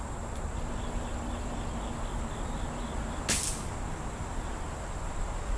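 A single shot from a Beeman R7 spring-piston air rifle about three and a half seconds in: one sharp crack, ringing briefly.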